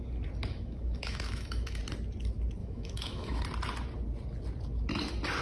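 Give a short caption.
Cats crunching dry kibble from a bowl: a close, dense run of chewing crunches.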